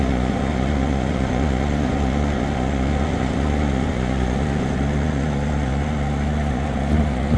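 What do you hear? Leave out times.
Diesel engine of a semi tractor idling steadily.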